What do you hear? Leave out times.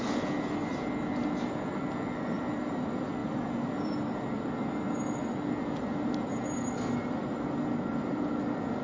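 SBB ETR 610 electric tilting train moving slowly away, its running gear and traction equipment giving a steady drone.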